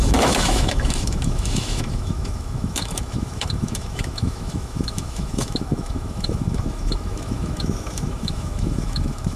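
Road and engine noise inside a moving car as it slows, after a loud burst of noise in the first second. From about five seconds in, a faint regular ticking comes about twice a second.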